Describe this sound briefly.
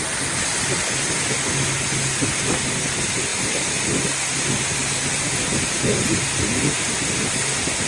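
Shuttle boat under way on a lake: a steady rushing hiss of wind and water, with the boat's motor humming low underneath, now stronger, now weaker.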